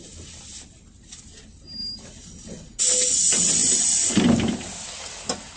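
Sudden loud hiss of compressed air venting from a PAZ 32053 bus's air system, about a second and a half long, ending in a low thump.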